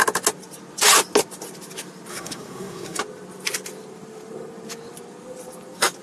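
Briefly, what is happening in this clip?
Scattered short rubs, taps and scrapes of a wooden sieve rim and a wood block being set out on corrugated cardboard.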